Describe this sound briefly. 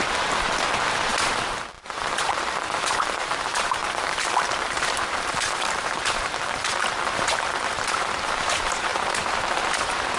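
Steady rain with a dense patter of individual drops ticking over a continuous hiss.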